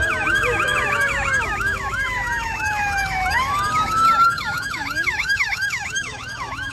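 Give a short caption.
Several police vehicle sirens sounding at once: slow wails rise and fall over fast yelps.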